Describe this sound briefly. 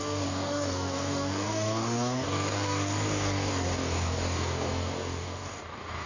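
Homemade RC truck driving over gravel: a steady low engine-like hum over tyre crunch, with a motor whine that rises and falls with its speed.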